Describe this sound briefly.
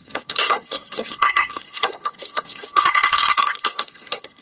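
Handling noise of cord and drum skin being pulled and threaded while a natural skin is laced onto a pandeiro frame: scrapes, rustles and light knocks.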